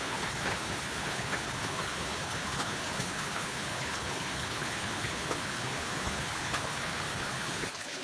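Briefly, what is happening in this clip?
Hailstones pelting the ground: a dense, steady hiss of countless small impacts.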